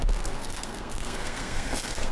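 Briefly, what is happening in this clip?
A crisp sheet of dried nori seaweed crinkling and crackling as it is folded around a rice ball by hand.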